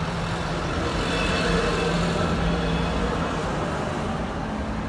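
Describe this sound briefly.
A car passing on the road.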